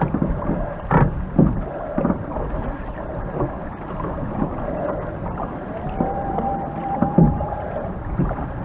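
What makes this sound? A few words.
canoe paddling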